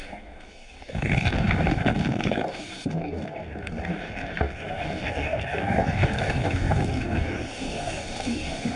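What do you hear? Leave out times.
Scuba breathing heard through an underwater camera.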